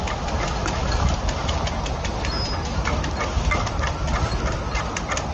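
Footsteps on a muddy path, with handling noise from the hand-held camera: faint, irregular clicks over a low rumble.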